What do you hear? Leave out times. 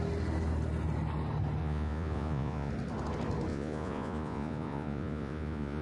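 Street traffic.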